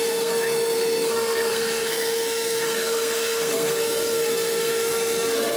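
A handheld corded power sander runs steadily with a constant whine, sanding old bottom paint and filler off a yacht hull.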